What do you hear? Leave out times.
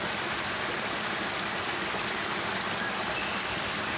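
Spring water pouring steadily down a small rocky cascade and splashing into a pool, an even, unbroken rush.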